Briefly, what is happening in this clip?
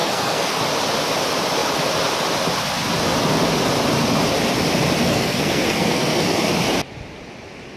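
Water rushing steadily over granite bedrock in a small waterfall cascade.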